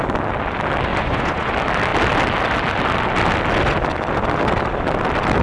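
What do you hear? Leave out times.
Wind rushing over the microphone of a mountain bike descending a dirt singletrack at speed, mixed with tyre roll and the bike rattling over the rough trail. The noise is loud and steady.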